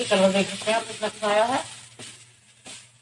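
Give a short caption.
A wooden spatula stirring radish pieces in a nonstick kadai.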